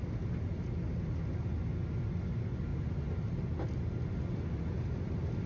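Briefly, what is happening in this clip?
Boeing 777-200ER's Rolls-Royce Trent 892 turbofans at takeoff thrust, heard from inside the cabin: a loud, steady, deep roar through the liftoff and initial climb.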